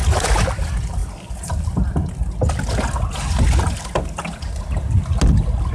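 Canoe being paddled: a handful of irregular knocks and splashes from the paddles against the hull and water, with a hissing splash near the end, over a low rumble of wind on the microphone.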